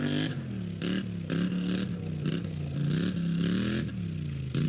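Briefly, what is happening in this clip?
Off-road vehicle engine running at a steady speed.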